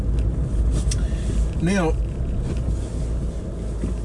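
Car engine and road noise heard inside the cabin while driving: a steady low rumble.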